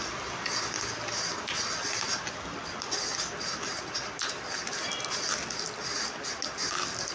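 Clay being chewed: faint, scattered crisp crunches, about eight in all, the sharpest about four seconds in.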